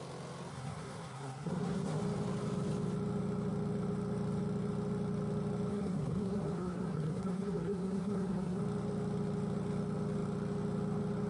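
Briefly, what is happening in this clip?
Grillo G131 walk-behind tractor's 18 hp Vanguard V-twin engine running steadily at work speed, driving a Caravaggi BIO 150 chipper shredder.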